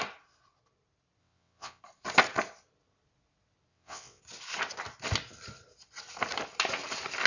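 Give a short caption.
Paper and plastic card-game packaging being handled in about six bursts of rustling with quiet gaps between.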